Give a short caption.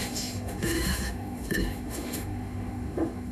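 Light clinks and knocks of a bowl and utensils on a kitchen counter while baozi are filled and shaped by hand.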